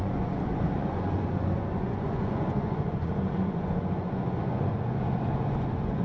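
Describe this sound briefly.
Diesel engine and drivetrain of a Hino PA-KR234J1 city bus heard from inside the cabin while it is under way: a steady low engine hum whose pitch rises and falls slowly with the driving, over road noise. A few light rattling clicks come later on.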